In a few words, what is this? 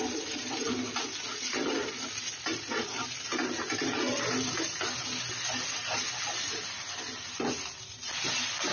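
frying pan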